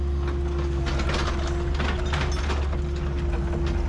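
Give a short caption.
Excavator's diesel engine and hydraulics running steadily, with a constant whine over the low engine hum.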